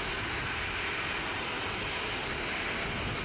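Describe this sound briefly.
An Airfast McDonnell Douglas MD-80-series jet's rear-mounted Pratt & Whitney JT8D engines running steadily on final approach and landing, getting a little louder as it nears.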